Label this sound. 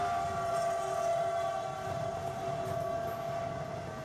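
passing train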